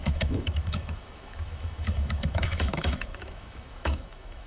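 Computer keyboard typing: quick, irregular keystrokes through the first three seconds or so, then a single louder keystroke about four seconds in.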